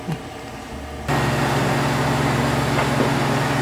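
Benchtop clinical centrifuge switching on about a second in, then running with a steady hum and whir as it spins blood tubes to separate the platelets from the red cells.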